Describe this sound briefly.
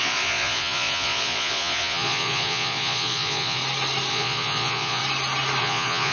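CNC plasma cutter cutting quarter-inch steel plate: a steady loud hiss of the arc and air, broken off briefly a few times early on.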